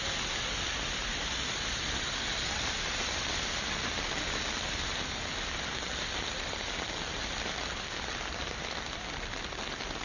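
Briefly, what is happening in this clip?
Steady rain falling, with drops pattering on an umbrella overhead and a low city rumble underneath.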